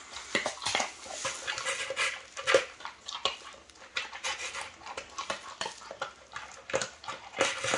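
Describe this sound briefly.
Chocolate Labrador retriever eating dry kibble from a plastic slow-feeder bowl: irregular crunching and clicking of kibble as the dog noses and bites between the bowl's ridges.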